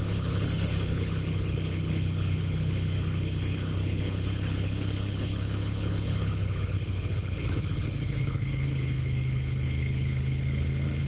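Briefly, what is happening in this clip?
Onboard sound of a 2011 Moto Guzzi Griso 1200 8V SE's air-cooled 90-degree V-twin on its stock exhaust, running under steady throttle.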